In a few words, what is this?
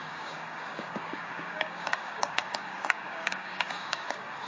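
hockey stick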